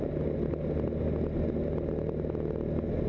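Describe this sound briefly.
Cessna 172's piston engine and propeller running steadily at full takeoff power through the takeoff roll and climb-out, heard from inside the cockpit.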